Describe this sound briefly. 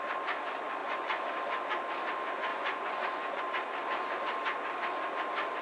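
Large Burmeister & Wain marine diesel engine running up toward full speed.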